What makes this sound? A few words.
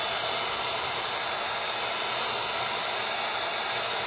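heat gun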